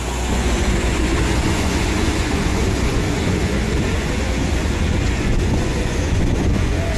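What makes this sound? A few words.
vehicle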